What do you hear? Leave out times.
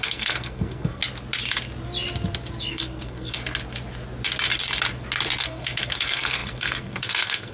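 Maize kernels being shelled off the cob by hand: bursts of rapid dry crackling as the thumbs push rows of kernels loose, with kernels clicking into a steel plate.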